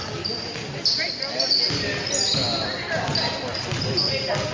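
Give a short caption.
Basketball game in an echoing gymnasium: voices shouting and calling, sneakers squeaking on the hardwood floor and a basketball being dribbled.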